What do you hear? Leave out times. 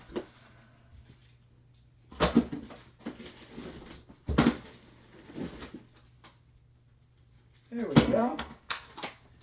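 Rummaging and handling noise off microphone during a search for magnetic card holders.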